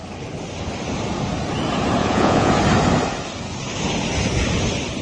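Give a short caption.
Small sea waves breaking and washing up a sandy beach.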